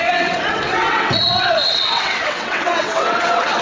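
A thud on the wrestling mat about a second in, followed at once by a short, steady, high referee's whistle that stops the action. Coaches and spectators shout throughout.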